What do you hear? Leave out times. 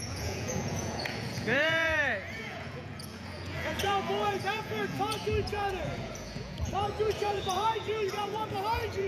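Basketball being dribbled on a hardwood gym floor.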